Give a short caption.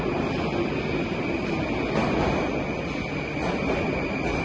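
Metro station platform noise: a steady rumble with a constant high-pitched whine running through it, easing off slowly, with a metro train standing at the platform.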